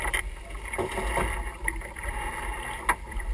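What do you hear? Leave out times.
Wind rumbling on the microphone aboard a sailing yacht under way, with scattered clicks and knocks of gear.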